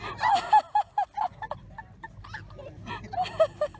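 Geese honking: runs of short, repeated calls, several a second, coming in bursts.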